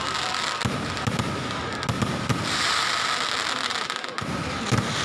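Aerial firework shells bursting: low booms and a dense crackle of sparks, with several sharp reports. The loudest comes about four and a half seconds in.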